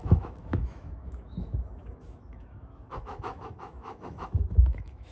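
A Sphynx cat scrabbling and rustling on a fleece blanket, with a few soft thumps. Quick runs of scratching come near the start and again about two and a half seconds in.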